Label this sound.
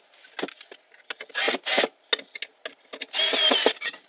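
packaging and drill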